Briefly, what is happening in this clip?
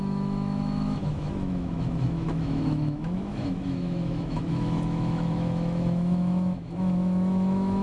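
Ginetta G40 race car's four-cylinder engine under hard load, heard from inside the cockpit: its note climbs and falls repeatedly through gear changes.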